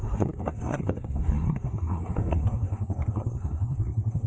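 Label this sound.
motorcycle engine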